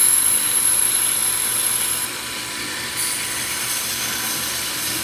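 Belt grinder running with a faint grinding hiss and a thin high whine as the edge of a Henckels serrated kitchen knife is held to the belt, working the small flats of the serrations to raise a burr. Two passes of about two seconds each, with a short pause between.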